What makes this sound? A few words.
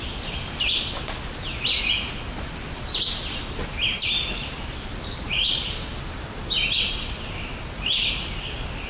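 bird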